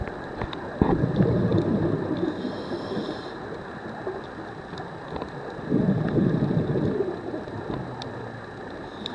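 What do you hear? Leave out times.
Scuba diver breathing through a regulator underwater.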